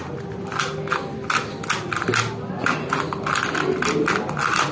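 Plastic 2×2 speed cube being turned quickly by hand, its layers clicking and clacking with each turn, several irregular clicks a second.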